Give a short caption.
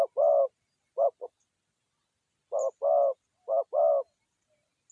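Spotted dove cooing: runs of low, paired coos repeated over and over, broken by a few short pauses.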